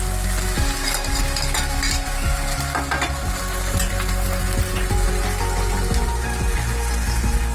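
Ground onion-tomato masala paste sizzling steadily as it fries in oil in a non-stick kadhai, with a few short scrapes and clicks of a metal spatula against the pan.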